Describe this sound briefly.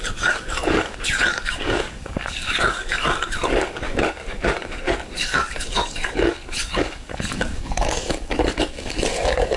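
Shaved ice crunched and chewed close to the microphone: a continuous run of irregular crisp crunches with wet chewing.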